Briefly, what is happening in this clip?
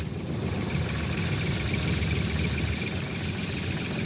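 Small motor vehicle engine running steadily with a low rumble: a motorized trolley towing an aircraft trailer.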